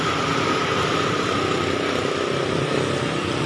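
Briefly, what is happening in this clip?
Street traffic going by: small motorcycles and scooters and cars passing in a steady, continuous mix of engine and tyre noise.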